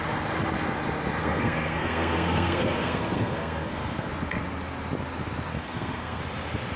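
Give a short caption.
Road traffic, with cars passing close by and their tyre and engine noise.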